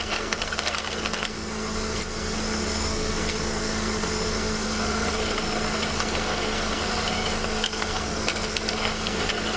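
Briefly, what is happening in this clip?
An electric power tool running steadily under load.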